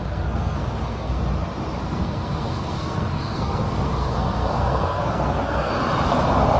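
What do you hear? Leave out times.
Iowa Traction Railway electric steeple-cab locomotive rolling slowly with a train of grain hopper cars, a steady low rumble from its running gear.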